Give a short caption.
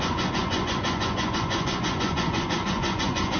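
Russell steam traction engine running steadily under load, belted to a paddle-bladed fan, with a rapid, perfectly even exhaust beat and no change in speed. A steady tone rides over the beat.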